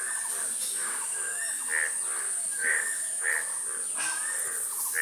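An animal giving short harsh calls over and over, roughly one every half second to a second, over a steady high-pitched hiss.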